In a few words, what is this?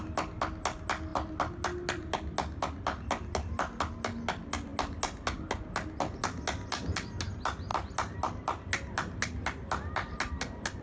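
hand clapping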